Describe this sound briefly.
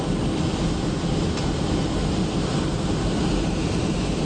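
Steady cabin noise inside a Boeing 757 airliner during its descent: the even hum of the jet engines and rushing airflow, heard from a window seat by the wing.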